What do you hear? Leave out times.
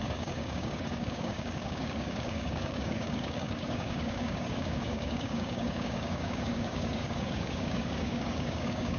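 Two drag cars' engines running loud at the starting line.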